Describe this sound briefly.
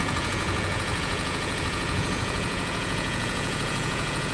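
A vehicle engine idling and running steadily.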